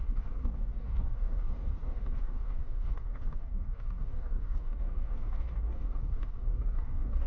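Jeep driving on a gravel road: a steady low rumble of engine and tyres, with scattered light ticks and rattles over the rough surface.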